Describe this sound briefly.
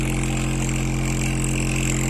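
A cheap engraving machine running: the handpiece buzzes with a steady hum while its graver cuts into an aluminium plate with a scratchy hiss.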